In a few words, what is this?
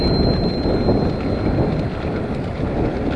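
bicycle bell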